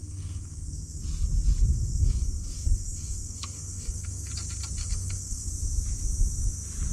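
Outdoor ambience: wind rumbling on the microphone under a steady high-pitched insect drone, with a quick run of small ticks through the middle.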